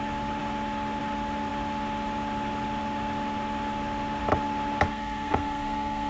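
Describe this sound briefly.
Steady hum of a few constant tones over a hiss, broken by sharp computer-mouse clicks.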